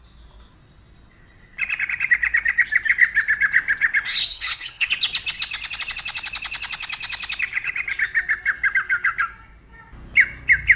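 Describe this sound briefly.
Caged male cucak ijo (green leafbird) singing loud, fast 'tembakan' bursts of rough-toned rattling notes. It sings three long bouts with short pauses between them.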